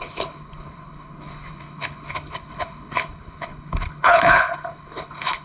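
Kitchen knife cutting and scraping around the inside of a green bell pepper, a series of short, crisp cuts, with one louder knock of the knife on the wooden cutting board about four seconds in.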